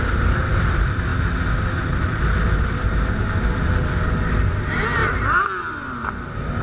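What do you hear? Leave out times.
Sport motorcycle engines running at road speed with heavy rumble and wind noise on the microphone, engine pitch rising and falling as the riders work the throttle.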